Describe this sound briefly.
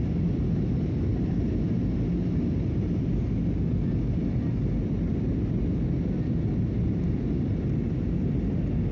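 Steady low rumble of an Airbus A320's engines and rushing air as heard inside the passenger cabin, with a faint steady hum, during descent on approach to landing.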